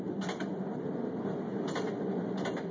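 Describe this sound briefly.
San Francisco cable car running along its track: a steady rumble and hum from the wheels and the cable slot, with many scattered clicks and clacks.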